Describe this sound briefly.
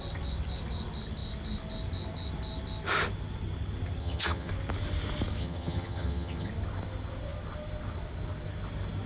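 An insect trilling steadily at a high pitch in a fast, even pulse.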